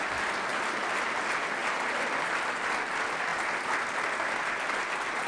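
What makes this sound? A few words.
applause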